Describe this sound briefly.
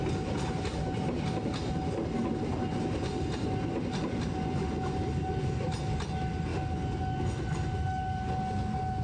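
Passenger train coaches rolling past close by.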